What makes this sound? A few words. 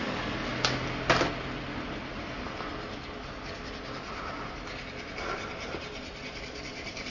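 room tone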